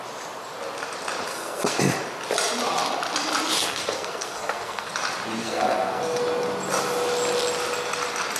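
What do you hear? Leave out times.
A dog eating from a metal bowl on a concrete floor: scattered clinks and knocks of the bowl as it eats.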